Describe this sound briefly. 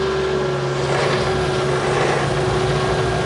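Heavy diesel engine running steadily with a low pulsing throb and a constant hum.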